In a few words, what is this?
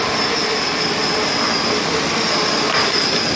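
toy car motor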